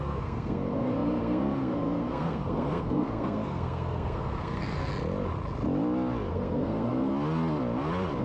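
Yamaha YZ250FX 250cc four-stroke single-cylinder dirt bike engine under race load, heard from on board. The revs repeatedly climb and drop as the rider works the throttle and gears across a rough field.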